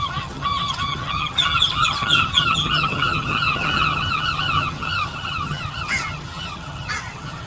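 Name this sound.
gull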